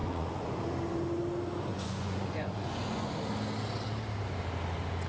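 Idling traffic at a red light: a steady low engine hum from the scooter and the cars around it, with a short hiss about one and a half seconds in.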